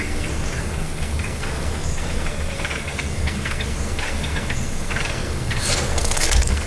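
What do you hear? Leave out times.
Short bird calls and chirps repeating through the woods.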